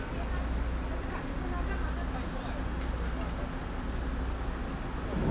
Next to the railroad tracks, in a small alley, Visitor
Binaural recordings, Sony PCM D50
New Taipei City, Taiwan